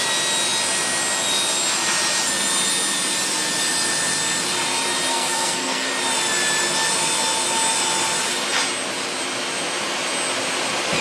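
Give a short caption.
Knocks and clacks as a multiplex plywood panel is handled on the saw table.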